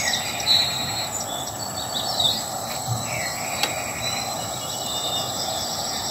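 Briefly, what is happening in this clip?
Embroidery thread being drawn through linen with a needle.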